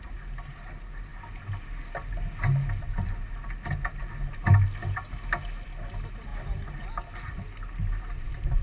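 A sailboat under way: water rushing along the hull and wind buffeting the deck-mounted camera's microphone as a low rumble, with scattered knocks and clicks from the crew handling lines and deck gear. The loudest knock comes about four seconds in.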